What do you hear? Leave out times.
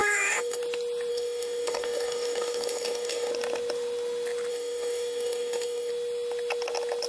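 Fast-forwarded sound of small screws being driven back into a laptop hard drive's metal caddy: faint scattered clicks over a steady single-pitch hum.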